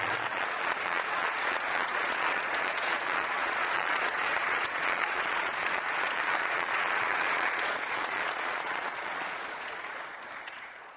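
Audience applauding: dense, steady clapping that takes over as the last piano chord dies away, then fades out near the end.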